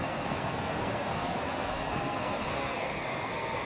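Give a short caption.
Hot-spring stream water rushing and splashing over a small rock cascade into a pool, a steady, unbroken rush.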